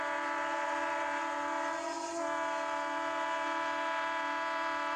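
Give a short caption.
A diesel locomotive's air horn sounds a chord for a grade crossing in long, long, short, long blasts. Later the train rolls past close by, its wheels clattering and squealing on the rails.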